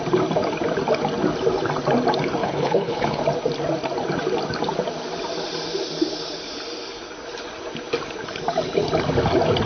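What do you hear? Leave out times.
Scuba regulator exhaust bubbles heard underwater, rising in surges of bubbling with brief lulls between them as the divers breathe out.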